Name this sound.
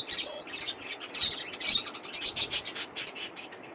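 budgerigar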